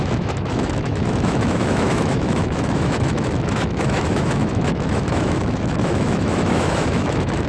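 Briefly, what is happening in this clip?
Strong gale wind buffeting the microphone.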